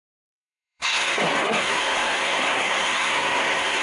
scissor lifts machines up down hydraulic movements2
recorded with Sony PCM-D50, Tascam DAP1 DAT with AT835 stereo mic, or Zoom H2
lifts, movements, hydraulic, down, scissor, machines, up